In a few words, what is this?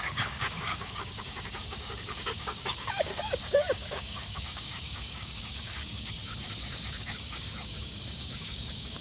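dog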